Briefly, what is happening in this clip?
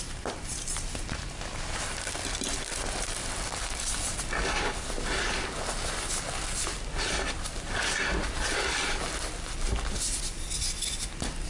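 Blocks of dyed gym chalk crushed and crumbled between the fingers: a gritty, crunching crackle in irregular flurries as the chalk breaks down to powder, with a few sharp snaps as pieces break off.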